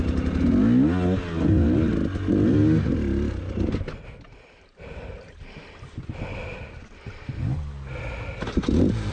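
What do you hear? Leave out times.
Dirt bike engine of a 300 cc enduro motorcycle revving in repeated short bursts as it fights over rocks.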